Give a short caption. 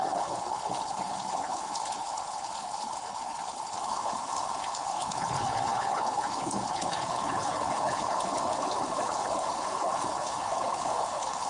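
Underwater breathing of a scuba diver through a regulator.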